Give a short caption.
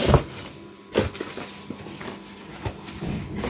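A jute lunch bag being handled and opened out: irregular rustling and rubbing of stiff fabric with scattered sharp clicks, and now and then a jangle like bangles on the wrist, over a faint steady hum.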